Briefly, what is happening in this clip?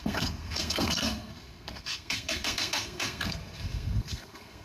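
Knocks and clicks of a square steel winder handle being fitted into the roof-winch socket of a pop-top camper.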